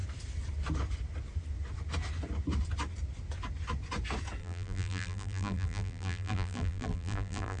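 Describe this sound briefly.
Irregular light clicks, taps and scrapes of handwork with a knife against wooden boards, as fibre cord is cut and pressed into the seams of a plank door. The taps come unevenly.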